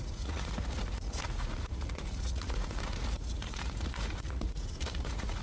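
Hands squeezing and crumbling soft reformed gym chalk, giving irregular crunches and dry crackles with a couple of sharper snaps as pieces break.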